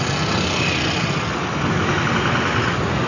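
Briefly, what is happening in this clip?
Bus engine running with road traffic noise, heard from inside a moving bus at its side window; the level stays steady.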